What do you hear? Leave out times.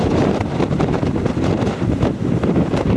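Strong wind buffeting the microphone in gusts, a heavy low rumble, with rough surf washing over rocks beneath it.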